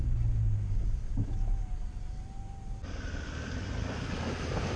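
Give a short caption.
Off-road 4x4's engine heard from inside the cab, its revs rising and falling repeatedly as it climbs a rough track.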